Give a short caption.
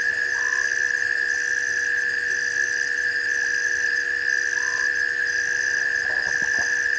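Night chorus of insects and frogs.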